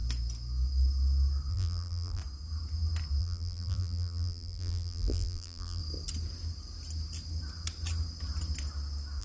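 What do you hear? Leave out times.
Crickets chirping steadily and high-pitched.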